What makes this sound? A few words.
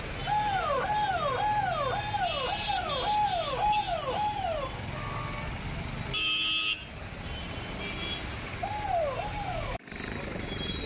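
police siren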